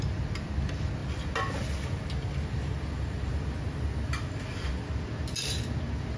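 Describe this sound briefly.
Dishes and utensils clinking and scraping: four short, sharp sounds.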